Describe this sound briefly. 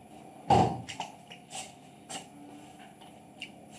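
Cats feeding from a clear plastic food container.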